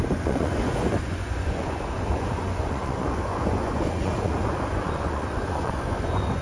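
Wind buffeting the camera microphone on a moving motor scooter, over a steady low rumble of the scooter's engine and road. The wind gets a little louder near the end.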